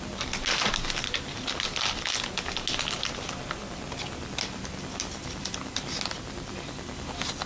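Thin plastic trading-card sleeves crinkling as a card is handled and slid into a sleeve: a run of crackling for the first few seconds, then a few scattered soft ticks.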